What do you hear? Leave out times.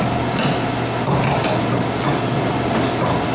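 Hand wrenches clicking and clinking against the quick-connect fittings of a mini-split air conditioner's refrigerant line set as they are set on and taken off, a handful of scattered metal clicks over a steady low hum.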